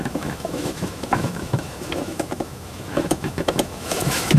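Small clicks and taps of hands fitting a small pin back into a Mercedes-Benz 240D's throttle linkage, scattered and irregular, with a quick run of sharper clicks near the end.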